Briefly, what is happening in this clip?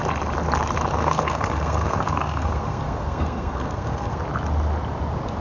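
Water poured from a small camping kettle into a metal mug.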